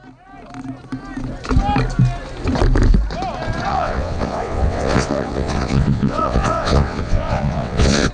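Battle din from a large armoured melee: many voices shouting and yelling at once, with repeated sharp knocks of rattan weapons striking shields and armour. A loud, sudden thump close by right at the end.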